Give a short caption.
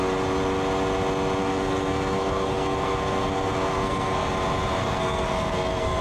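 Aprilia V4 sportbike engine running at steady highway speed, over a constant rush of wind noise. The engine note drifts gently up and down a few times as the throttle is eased and opened, with no sharp revs or gear changes.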